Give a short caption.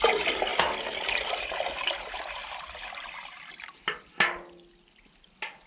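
Water poured from a metal bucket into a steel ammo can.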